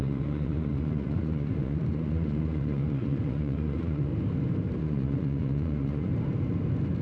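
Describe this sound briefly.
Boeing 737-800 climbing after takeoff, heard from inside the cabin: a steady, even noise of its turbofan engines and the air rushing past the fuselage, heaviest in the low end, with no change in pitch or level.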